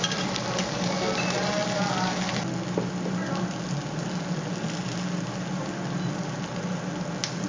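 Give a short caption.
Lamb and vegetables sizzling on a hot domed cast-iron grill pan, a steady frying hiss.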